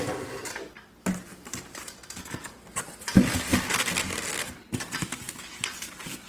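Cardboard shipping box being opened and a printed paper sheet handled over a styrofoam liner: irregular rustling and scraping with scattered clicks and a sharp knock about three seconds in.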